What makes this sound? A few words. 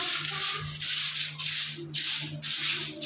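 broom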